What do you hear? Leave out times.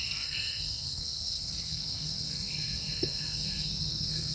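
Forest ambience: a steady, high-pitched insect drone.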